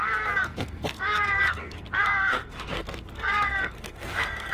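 A bird calling over and over: five short, similar calls about a second apart.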